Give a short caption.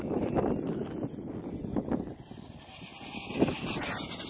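HoBao EPX electric RC car's motor and drivetrain whining as it is driven at speed.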